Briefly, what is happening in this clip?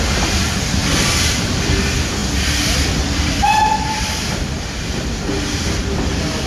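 BR Standard Class 4 tank locomotive pulling away under steam.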